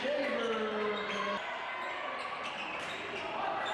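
Basketball dribbled on a hardwood gym floor, with sharp bounces and sneaker squeaks, mostly in the second half, echoing in a large gym. A voice calls out over the first second and a half.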